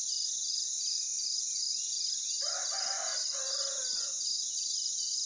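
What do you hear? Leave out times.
A steady chorus of insects in a high, rapid, even pulse.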